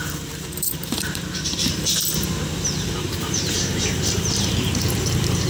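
Plastic water bottle handled with a few clicks and a brief crackle, then water poured from it onto plaster of Paris powder in a plastic cup, a steady trickle building through the second half. A few faint bird chirps come through about halfway.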